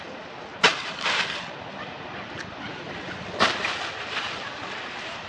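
A steady outdoor background hiss with two sharp cracks, one about half a second in and one about three and a half seconds in. The first is followed by a short rustle.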